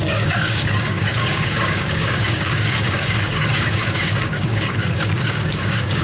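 Semolina halwa mixture bubbling and simmering in a steel kadai while a spoon stirs it, over a steady low hum.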